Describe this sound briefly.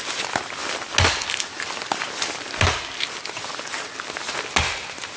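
Small axe chopping into wood.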